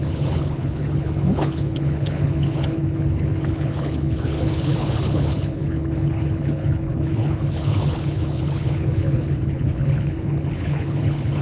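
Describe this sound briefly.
A steady low engine drone with a haze of wind noise on the microphone.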